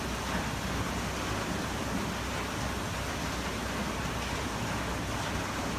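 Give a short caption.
Crushed ice rushing down a loading chute into a fishing boat's hold.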